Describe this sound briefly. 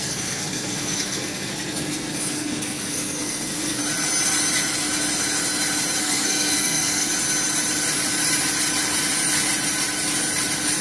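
Bandsaw running with a steady hum while its blade cuts through a wooden board to form a tenon.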